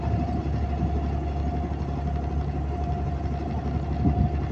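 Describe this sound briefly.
Wooden abra water taxi's inboard diesel engine running steadily under way: a constant low drone with a steady whine above it.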